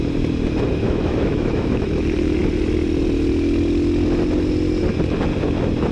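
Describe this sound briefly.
Supermoto motorcycle engine running under way. Its pitch climbs and drops back several times as it accelerates through the gears, over a steady rush of wind noise.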